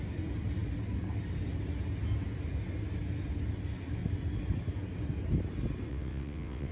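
Steady low rumble of a distant freight train climbing the grade, its diesel locomotives working under load, with a few brief knocks of wind on the microphone near the end.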